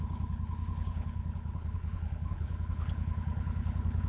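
Can-Am Defender Limited's V-twin engine running steadily at low revs with an even low pulse while the side-by-side crawls over rocks.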